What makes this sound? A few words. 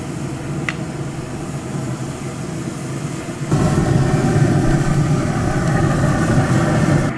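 pellet grill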